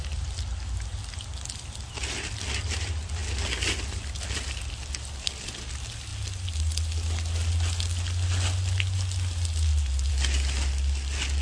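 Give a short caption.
Wood fire crackling in a wood-burning stove.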